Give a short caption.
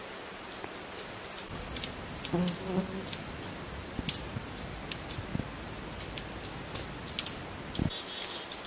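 Dark-eyed juncos calling.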